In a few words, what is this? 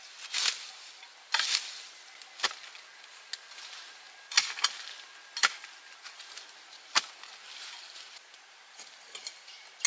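cookware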